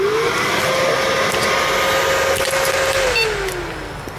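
Dell Vostro 200 desktop PC's cooling fan spinning up at switch-on: the whir rises quickly in pitch, holds steady for about three seconds, then winds back down as the machine boots. A few light clicks come near the end of the steady part.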